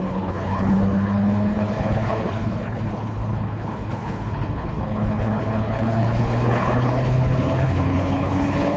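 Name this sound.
car engine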